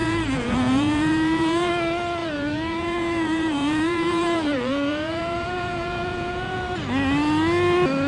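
Kyosho FW-06 nitro touring car's .15-size glow engine running at high revs with a high, steady buzz. Its pitch dips sharply and recovers about five times as the throttle is eased and reapplied through the turns.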